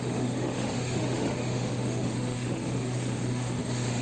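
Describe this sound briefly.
Motorboat engine running steadily under way, with water rushing past the hull and wind on the microphone.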